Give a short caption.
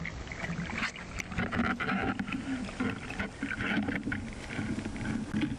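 Underwater noise heard through a camera housing.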